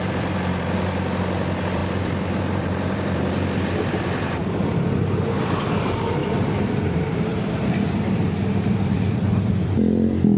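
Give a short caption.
An asphalt paver's engine running steadily, a low even hum, at a road paving job.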